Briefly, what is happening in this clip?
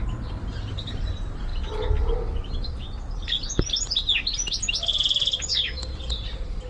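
Goldfinch mule, a goldfinch × canary hybrid, singing: runs of quick twittering notes and fast trills, in phrases broken by short pauses.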